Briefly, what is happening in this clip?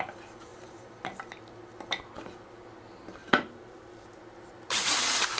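DeWalt cordless drill having a 1/8 inch bit fitted and tightened in its keyless chuck: a few light clicks and taps.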